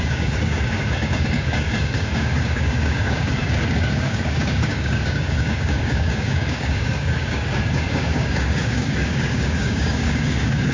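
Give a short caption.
Freight train rolling past at close range.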